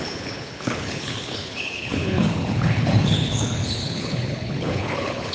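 Basketball dribbled on a hardwood gym floor, a few sharp bounces, with short high squeaks of sneakers on the court and players' voices in a large, echoing hall.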